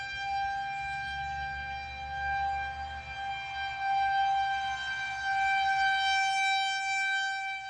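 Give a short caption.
Federal Signal 2001-130 rotating outdoor warning siren sounding a steady single tone for a tornado warning. The pitch holds level while the loudness swells and fades as the rotating horn sweeps past.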